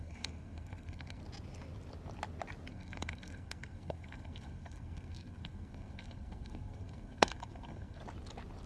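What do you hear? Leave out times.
Australian Kelpie chewing raw food with wet mouth sounds and irregular sharp crunches as it bites through a raw chicken foot.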